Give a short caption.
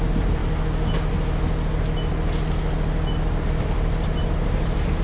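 Bus interior ambience: a steady low engine hum and rumble.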